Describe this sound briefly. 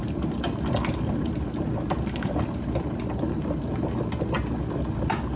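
A stainless steel pot of sinigang broth boiling with a steady bubbling.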